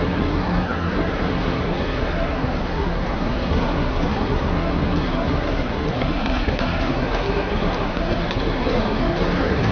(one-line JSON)
{"title": "Xinwuri Station, Taichung City - In the station hall", "date": "2016-03-27 17:34:00", "description": "In the station hall", "latitude": "24.11", "longitude": "120.61", "altitude": "28", "timezone": "Asia/Taipei"}